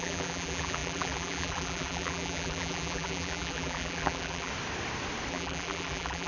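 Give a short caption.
Steady rushing hiss of rain and of Crabtree Creek's floodwater, the creek running far over its banks, with a few light ticks.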